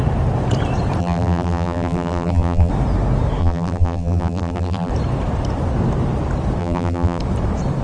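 Small outboard motor on an inflatable boat running steadily, a constant low hum with water noise.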